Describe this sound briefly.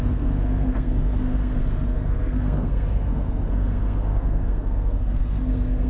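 Bobcat E42 mini excavator's diesel engine running steadily at working speed, heard from inside the cab.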